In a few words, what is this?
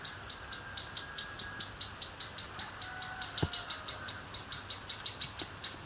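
blackbird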